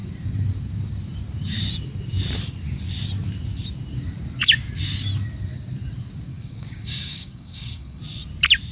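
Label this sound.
insects and birds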